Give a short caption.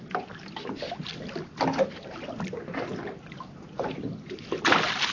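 Irregular knocks and clatter of gear and footsteps in a small fishing boat while a fish is played and a landing net is readied, with water lapping at the hull.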